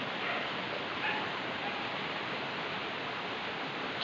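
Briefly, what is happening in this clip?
Steady rush of stream water running over rocks.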